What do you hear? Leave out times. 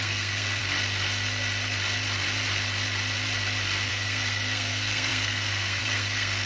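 BMW S1000R inline-four engine idling steadily.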